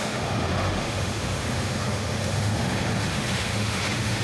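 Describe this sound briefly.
A vehicle engine running steadily with a low hum.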